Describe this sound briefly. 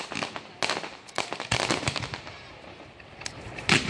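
Fireworks display: a dense barrage of aerial shells bursting.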